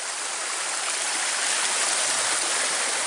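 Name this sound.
stream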